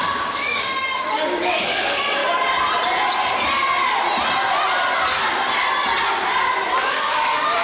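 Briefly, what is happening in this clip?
Basketball being dribbled on a hardwood gym floor during live play, with players and spectators calling out in the gym.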